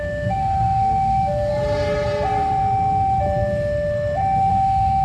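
Railway level-crossing warning alarm sounding a two-tone signal, switching between a low and a high tone about once a second, over a steady low rumble. A brief faint horn sounds about one and a half seconds in.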